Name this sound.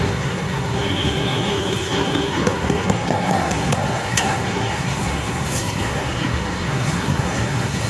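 engine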